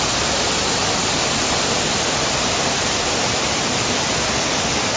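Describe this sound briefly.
Cascades of a small rocky brook, white water tumbling over ledges close by.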